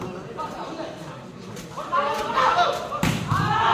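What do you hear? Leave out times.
Volleyball being struck hard by hand: sharp smacks.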